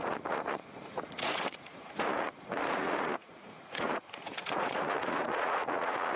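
Wind rushing over the microphone of a camera on a moving bicycle, cutting in and out abruptly several times as the airflow shifts.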